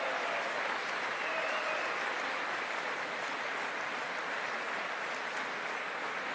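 Members of Congress applauding steadily, a large audience clapping in a big chamber.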